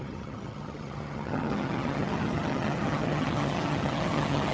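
Steady rushing noise of wind and surf at the shore, growing louder about one and a half seconds in.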